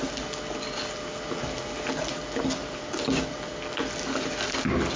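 Wire whisk stirring thick batter in a glass bowl, faint, with scattered light clicks of the whisk's wires against the glass and a louder clack near the end.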